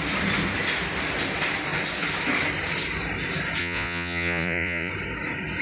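LG top-load inverter direct-drive washing machine in its wash cycle: water sloshing and churning steadily in the full tub as it agitates. There is no metal-on-metal knocking from underneath, the fault that had shown up when the tub held too little water.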